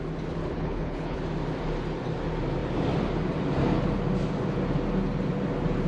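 1999 Carver 504 motor yacht's engines running steadily under way, a constant low drone mixed with wind and water noise, heard from the helm behind the windshield.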